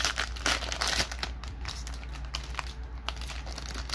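Foil trading-card pack wrapper crinkling as it is opened, in irregular bursts, busiest in the first second and again near the end.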